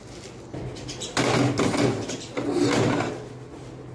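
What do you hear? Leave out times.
Steel spoon scraping and knocking against the inside of a metal pressure cooker pot while mixing a thick lentil and jaggery mash, with scattered clinks.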